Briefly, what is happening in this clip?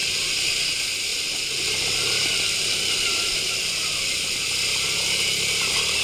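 Quad bike (ATV) engine running under throttle as it is ridden through a shallow stream and along a muddy trail.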